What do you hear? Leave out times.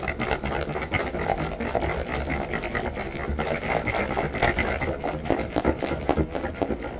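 Hand whisk beating a thick cream mixture in a glass bowl.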